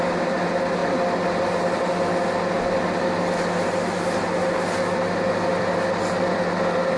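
Scarlett SC 291 microwave oven running: a steady hum with several tones from its high-voltage transformer, fan and turntable motor. It is heating water, with the newly fitted relay now feeding the high-voltage transformer, so the repair works.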